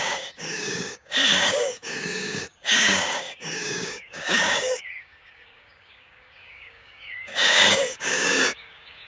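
Heavy panting voiced by an anime character, the exhausted young swordsman catching his breath: about seven hard, gasping breaths in quick succession, a pause of a couple of seconds with only faint background, then a few more gasps near the end.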